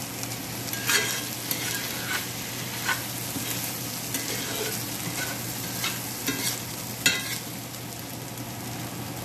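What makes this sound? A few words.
stir-frying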